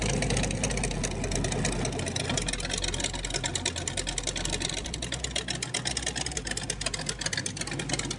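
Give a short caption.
Cars driving slowly past at low speed, their engines running with a continuous low rumble. Among them is an old-style hot rod coupe with an exposed engine. People talk in the background.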